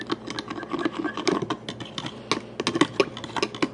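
Metal fork stirring powdered drink mix into water in a plastic cup: rapid, irregular clicks and taps of the fork against the cup's sides.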